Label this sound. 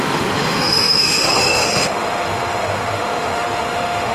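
train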